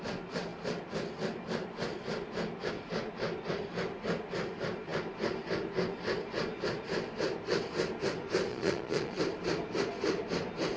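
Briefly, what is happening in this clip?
Exhaust of Polson Logging Co. 70, a Baldwin 2-8-2 steam locomotive, working hard.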